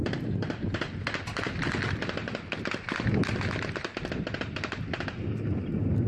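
BGM-71 TOW anti-tank missile moments after launch, its rocket motor giving a loud, steady crackling rush over a low rumble as it flies out toward the target.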